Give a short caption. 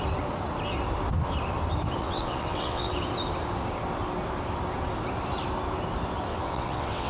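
Small birds chirping and twittering throughout.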